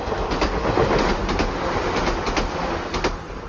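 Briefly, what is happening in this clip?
A train passing by.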